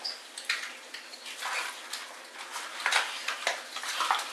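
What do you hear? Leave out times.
Cardboard McDonald's nugget boxes and dipping-sauce cups being handled and opened while people eat: irregular clicks, taps and rustles.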